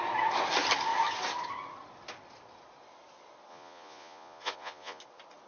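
A vehicle collision: a high steady squeal of skidding tyres runs into a loud crunch of impact about half a second in, with scattering debris. Near the end there are a few sharp clicks and tinkles of loose parts.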